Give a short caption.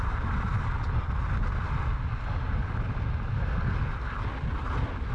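Mountain bike riding down a dirt trail at speed: wind rushing over the microphone, steady tyre noise on the trail, and frequent short knocks and rattles as the bike goes over bumps and rocks.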